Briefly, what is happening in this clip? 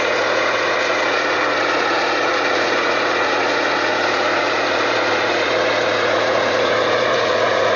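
Steiger PTA-325 articulated tractor's turbocharged six-cylinder Caterpillar 3406 diesel working steadily under load while pulling a strip-till bar.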